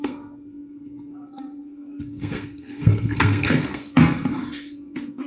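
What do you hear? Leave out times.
Hands handling a hard plastic motorcycle helmet and a small plastic action-camera mount: scattered clicks and taps.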